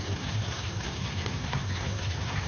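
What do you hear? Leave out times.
Skewered chicken and potato-slice bites frying in hot ghee, a steady sizzle thick with fine crackles.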